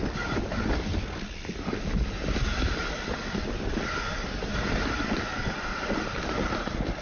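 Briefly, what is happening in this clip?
Mountain bike descending a rough dirt forest trail: the bike rattling and knocking over roots and bumps, tyres rolling over dirt and leaves, with a low rumble of wind on the microphone.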